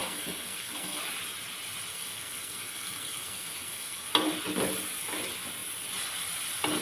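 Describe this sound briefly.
Minced pork, egg, tomato and onion frying in a wok with a steady sizzle.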